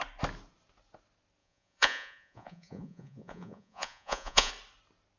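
V-mount battery being seated and locked onto a Blackmagic URSA V-lock battery plate: a series of sharp hard-plastic clicks and knocks with handling rustle between them. One loud knock comes about two seconds in, and the loudest comes in a cluster of clicks about four and a half seconds in.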